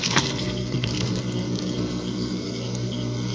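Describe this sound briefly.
Steady low electric hum of the sewing machine's motor running while no stitching is being done, with a few sharp handling clicks.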